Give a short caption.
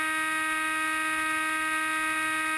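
Comet RC flying wing's motor and propeller running at full throttle, carrying the weight of an onboard GoPro: a loud, steady whine that holds one pitch throughout, with wind noise beneath.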